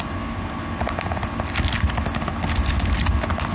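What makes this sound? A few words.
bird pecking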